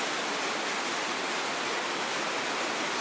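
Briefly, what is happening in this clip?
Whitewater rapid rushing steadily, an even, unbroken noise of churning river water pouring through a hole.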